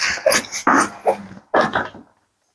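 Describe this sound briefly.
A fabric backpack being handled, its fabric rustling and its zippers rasping in a run of short scrapes as its pockets are worked open.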